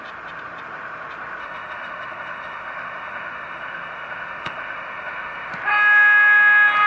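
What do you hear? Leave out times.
Horn of an MTH HO-scale R-17 subway model's onboard sound system, two blasts.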